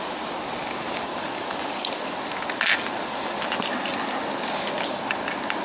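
Sharp plastic clicks and snaps as the interchangeable body sections of a Westin Mike the Pike swimbait lure are worked apart and fitted together, over a steady background hiss. The loudest snap comes about two and a half seconds in, with a few lighter clicks near the end.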